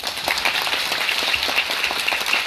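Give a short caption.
Audience applauding.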